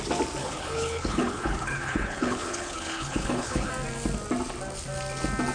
Plaza el Descanso, Valparaíso, Chile - a woman cleans the place
Two women are cleaning up the place after the weekend. The party people at night have left tons of waste, which is a constant source of annoyance to neigbours and the school nearby, who try to keep the place in a good shape.
Región de Valparaíso, Chile, 29 November, ~15:00